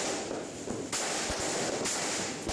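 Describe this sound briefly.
Fireworks going off close by in a continuous, dense crackle of pops and bangs, loud throughout.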